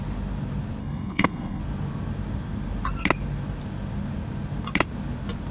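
Three sharp computer mouse-button clicks, spaced a little under two seconds apart, as line points are picked in a CAD drawing program.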